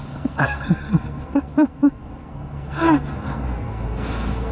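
A person's short bursts of laughter: a few falling-pitch laughs, then three quick 'ha' pulses, and a breathy laugh or gasp about three seconds in.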